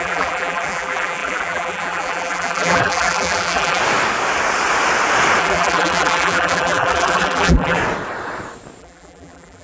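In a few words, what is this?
burning matches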